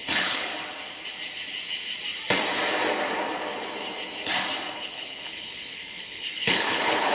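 Aerial fireworks shells bursting: four sharp booms about two seconds apart, with a steady hiss between them.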